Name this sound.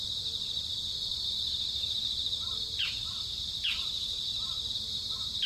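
insects and birds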